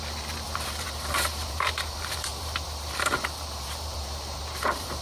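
Paper rustling and handling noises as a handmade junk journal's tag and pages are worked and turned, with a few short crisp rustles and one sharp click about two seconds in, over a steady low hum.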